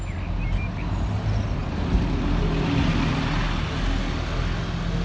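Scania city bus engine running as the bus pulls away, a steady low hum over street noise that grows a little louder about halfway through.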